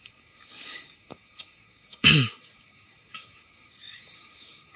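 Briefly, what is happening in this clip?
Crickets chirring steadily in a high, even band.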